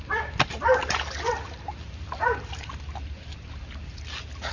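A few short dog-like yelps and barks, spaced out over the first two and a half seconds, over a steady low hum.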